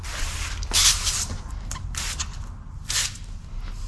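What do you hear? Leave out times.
Hose-fed spray wand hissing as it sprays onto a sheet of paint protection film: a few short squirts.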